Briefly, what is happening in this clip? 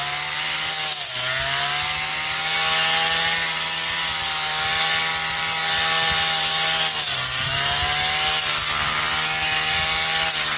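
Brush cutter engine running steadily.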